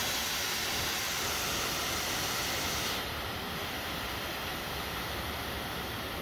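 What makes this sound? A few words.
waterfall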